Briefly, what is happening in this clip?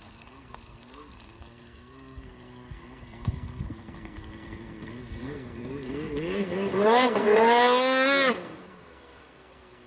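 Polaris RMK snowmobile's two-stroke engine during a water skip.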